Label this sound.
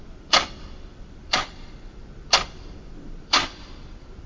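clock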